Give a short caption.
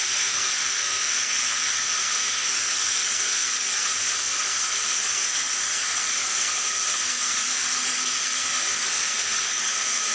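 Large water-cooled circular saw of a stone block-cutting machine sawing through a stone block: a steady loud hiss of blade and water spray with a constant high whine.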